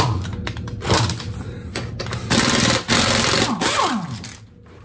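Impact wrench hammering on the lug nuts of a car wheel: two short bursts, then a longer rattling run from about two and a half seconds in that ends in a falling whine as the tool spins down.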